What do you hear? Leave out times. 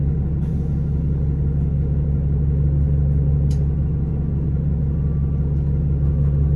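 Cummins ISL9 diesel engine of a 2011 Orion VII 3G transit bus running steadily, a deep drone heard from on board, with a few light rattles.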